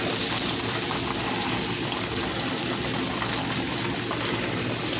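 Breaded buffalo fish pieces deep-frying in a pot of hot oil: a steady sizzle and bubbling with small scattered pops, just after the fish has gone in.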